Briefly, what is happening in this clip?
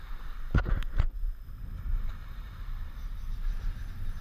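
Wind rumbling on the microphone outdoors.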